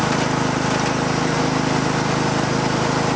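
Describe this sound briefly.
Craftsman riding lawn tractor's engine running steadily while the tractor is driven along.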